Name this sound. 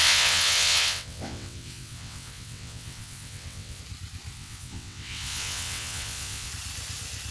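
frying meat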